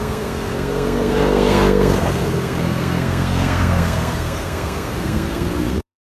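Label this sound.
vehicle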